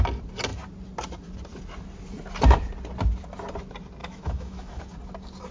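Scattered clicks and knocks of hard plastic dashboard trim as the Mazda MX-5 Miata's gauge cluster top cover is worked loose and lifted off, with the loudest knock a little before the middle.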